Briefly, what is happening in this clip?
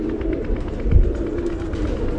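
A flock of domestic pigeons cooing, a steady low overlapping cooing throughout.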